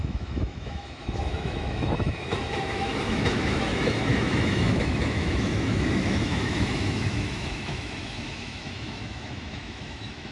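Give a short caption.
Kotoden electric train running past, its wheels knocking over rail joints in a rapid patter.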